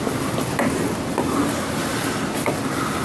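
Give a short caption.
A pen tip tapping against a whiteboard as axes are drawn: four faint, sharp ticks at uneven intervals over quiet room tone.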